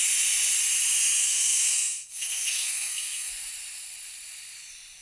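High-pressure air hissing out of an Air Venturi Avenger PCP air rifle's bleeder port as its air tube is drained. A loud, steady hiss breaks briefly about two seconds in, then comes back weaker and fades away as the reservoir empties.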